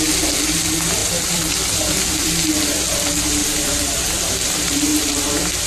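Sliced onions and green chilies sizzling steadily in hot mustard oil in a wide pan on fairly high heat, with a few light scrapes of a steel spatula.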